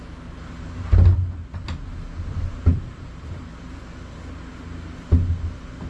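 Pre-hung exterior door being shoved and jiggled into its framed wall opening, knocking against the framing in about four dull thumps, the loudest about a second in. A steady low hum runs underneath.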